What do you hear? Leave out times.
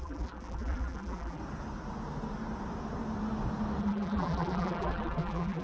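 Road traffic.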